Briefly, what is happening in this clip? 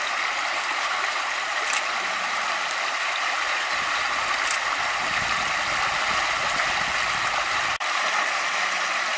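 Steady rush of water pouring over a concrete weir.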